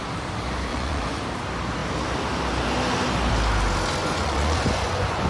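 Outdoor background rumble: wind buffeting the microphone in uneven low gusts, with a few soft bumps near the end.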